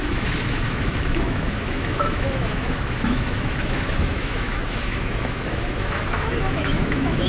hase-dera, kamakura, japan - garden path
walk through garden just before closing time, steps, stones, waters, passers-by, birds